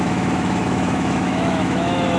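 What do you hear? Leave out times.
A small engine running steadily at an even speed, with a fast, regular firing pulse.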